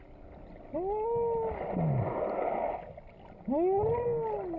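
A swimmer's voice heard underwater through a snorkel, making two rising-and-falling whooping calls, each trailing off into a short low falling tone. Between the calls there is a rush of bubbling water.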